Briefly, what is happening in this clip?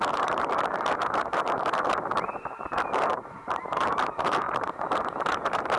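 Wind rushing and buffeting over the microphone of a camera mounted on a swinging, spinning thrill ride in full motion, a loud steady rush broken by rapid crackling gusts.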